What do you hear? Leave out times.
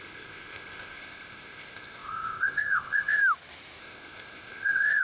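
Blue-winged pitta calling.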